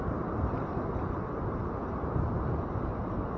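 Steady rushing noise of surf washing in around the legs, mixed with wind on the microphone.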